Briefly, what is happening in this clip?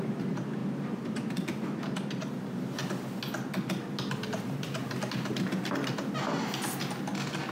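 Slow typing on a keyboard.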